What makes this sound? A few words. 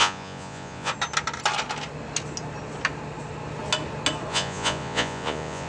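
metal parts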